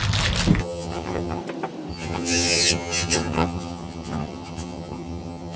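Automatic chicken coop door's small electric motor running as it raises the door panel, a faint, slightly wavering hum. Two brief clatters break in, about two seconds in and, louder, near the end.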